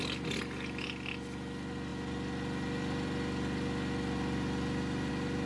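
Generator engine running steadily under a load of about 1.2 kW while it charges a battery bank through an inverter-charger.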